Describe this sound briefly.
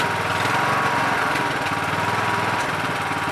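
Briggs & Stratton Intek 20 hp lawn tractor engine running.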